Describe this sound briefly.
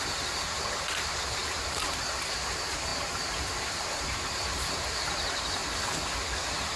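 Steady high chorus of insects in grass.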